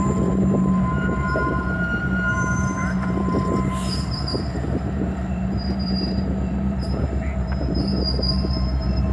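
Norfolk Southern diesel locomotives of a four-unit lashup rolling slowly past, their engines running with a steady low drone. High wheel squeals come and go over it, with a couple of sharp clicks from the wheels on the rail.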